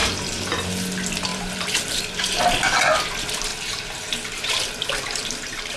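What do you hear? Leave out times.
Tap water running into a kitchen sink during dishwashing, with scattered clinks and a couple of sharper knocks.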